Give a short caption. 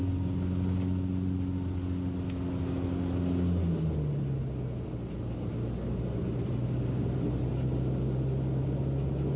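Cabin drone of a Saab 340's General Electric CT7 turboprop engines and propellers during landing and rollout, a steady multi-tone hum.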